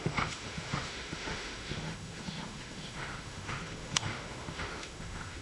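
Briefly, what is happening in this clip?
Hoofbeats of a quarter horse being ridden on arena dirt.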